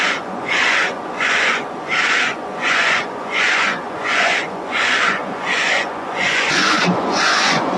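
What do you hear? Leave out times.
Print-head carriage of a Focus Combo Jet A3 UV flatbed printer shuttling back and forth during a calibration print.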